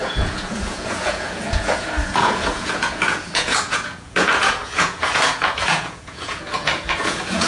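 Handling noises: a scatter of light clicks, taps and rustles as a small plastic container and its cardboard box are handled, busiest in the middle of the stretch.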